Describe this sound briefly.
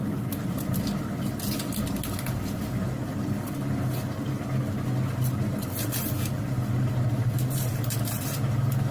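Knife cutting an onion held in the hand, a scatter of short crisp cuts, over a steady low hum.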